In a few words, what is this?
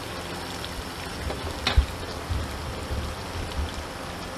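frying food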